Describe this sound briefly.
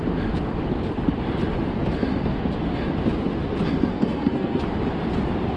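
Wagon loaded with seashells being pulled over sand: a steady rattling clatter of shells jingling against one another in the wagon.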